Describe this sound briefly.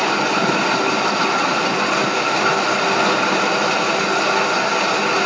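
Steady machine-like background noise: an even hiss with a faint constant hum and no speech.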